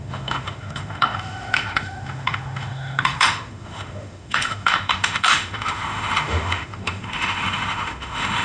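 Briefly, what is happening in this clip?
Plastic toy dump truck and large building bricks being handled: irregular sharp clicks and knocks of plastic on plastic, with stretches of scraping as the dump bed and bricks are moved.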